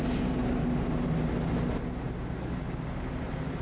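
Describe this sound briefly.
Fire apparatus diesel engines idling steadily.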